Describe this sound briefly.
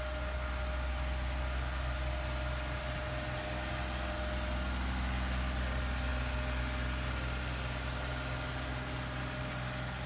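Kubota compact tractor's diesel engine running steadily at full throttle, turning a Dayton 15 kW PTO generator that is powering a house, with no change in speed.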